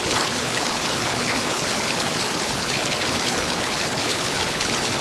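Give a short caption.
Steady heavy rain, an even hiss of rainfall.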